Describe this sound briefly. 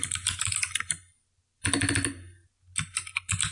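Fast typing on a 60% mechanical keyboard with Kailh BOX Thick Click Jade clicky switches, in a carbon fiber plate and weighted aluminium case.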